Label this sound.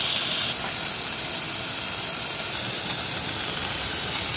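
frying meat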